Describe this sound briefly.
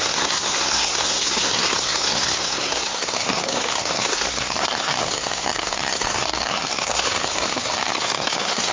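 Heavy monsoon rain pouring down steadily, splashing on a flat, water-covered rooftop.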